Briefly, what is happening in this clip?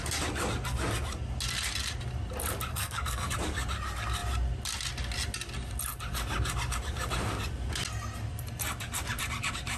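Hand blade scraping and shaving moulding flash off white plastic switch plates: a steady run of short, irregular rasping strokes, over a steady low hum.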